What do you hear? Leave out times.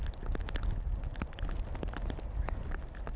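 Rain in a tornado-producing storm: for most of the stretch, many sharp raindrop taps over a deep rumble.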